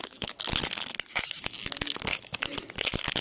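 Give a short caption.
A Magic: The Gathering booster pack's foil wrapper being torn open and crinkled in the hands: dense, continuous crackling with many sharp little crackles.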